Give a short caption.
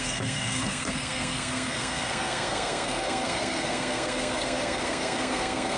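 Steady mechanical hum and hiss from a running IEC fusor rig, with a faint steady whine.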